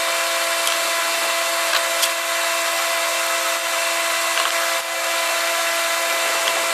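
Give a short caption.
A steady hum of several tones over a hiss.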